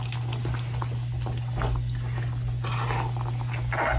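Metal spoon stirring wet chicken curry in a nonstick frying pan: faint scraping and stirring sounds, with one brief louder sound about four seconds in, over a steady low hum.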